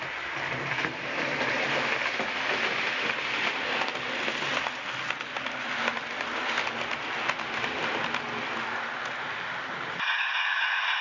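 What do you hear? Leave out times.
00 gauge model trains running on track, a continuous clattering rattle of small wheels and many fine clicks.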